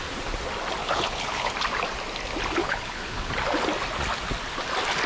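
Shallow stream running over rocks, with irregular splashes of feet wading through the water several times.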